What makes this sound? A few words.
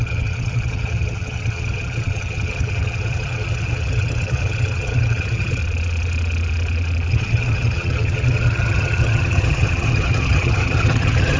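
diesel locomotive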